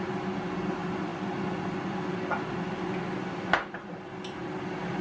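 Moulinex air fryer's fan running steadily as it preheats. A metal spoon gives one sharp clink against the bowl a little before four seconds in, after a fainter tap about halfway.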